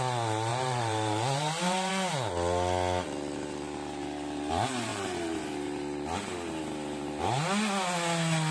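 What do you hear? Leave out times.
Tuned Oleo-Mac GSH 560 two-stroke chainsaw, fitted with a Hecht 958 cylinder and a reworked exhaust.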